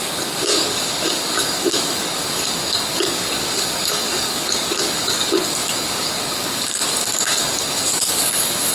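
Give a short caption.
Close-miked eating sounds of a person biting and chewing whole cooked snake: faint, irregular crunches and wet clicks, a few of them sharper and louder.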